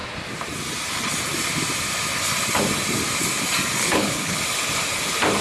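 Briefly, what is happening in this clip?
Oxy-fuel cutting torch cutting through rusted steel plate: a steady, loud hiss of the gas jet, its highest part dipping briefly several times.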